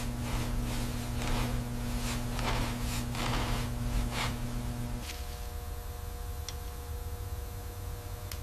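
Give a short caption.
Agitated parts-cleaning tank.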